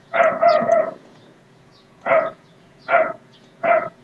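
An animal calling, one longer call less than a second in, then three short calls in the second half.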